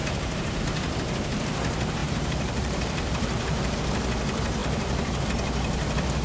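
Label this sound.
combine harvester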